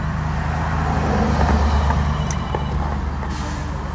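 Low engine rumble of a motor vehicle, swelling to its loudest about halfway through and then easing off, with a single sharp click a little past the middle and a short hiss near the end.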